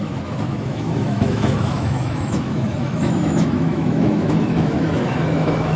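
Motor vehicle engine running, a steady low hum that grows a little louder, with a few faint high squeaks about one and a half to three and a half seconds in.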